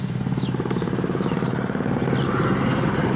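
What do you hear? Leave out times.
Eurocopter AS350 single-engine turbine helicopter flying low.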